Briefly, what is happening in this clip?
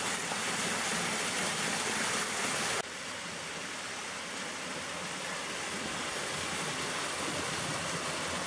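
Small waterfall splashing into a rock pool: a steady rushing splash.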